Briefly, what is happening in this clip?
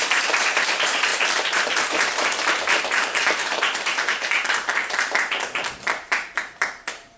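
Small audience applauding.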